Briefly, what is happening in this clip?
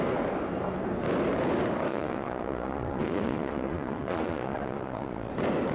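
Aerial firework shells bursting overhead.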